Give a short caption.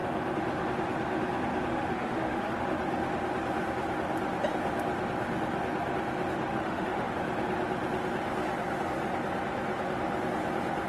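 Mitsubishi Fuso 2PG-MP38FK city bus's diesel engine idling at a steady pitch, heard from inside the passenger cabin.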